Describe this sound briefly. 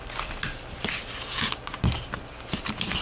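Gloved hands handling a tape-recorder circuit board and lifting off its plastic switch block: scattered clicks, taps and scrapes of plastic and metal parts. Several louder knocks stand out.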